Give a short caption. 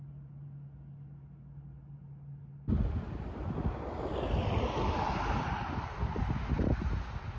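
Wind buffeting a phone microphone beside a road, with traffic passing.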